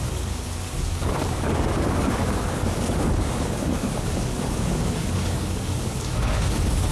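Steady rain with rolling rumbles of thunder, swelling about a second in and again near the end.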